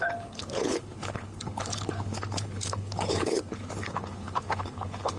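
Close-miked chewing of a soft boiled egg: short wet smacks and mouth clicks, with two louder smacks about half a second in and about three and a half seconds in. A low steady hum sets in about halfway through.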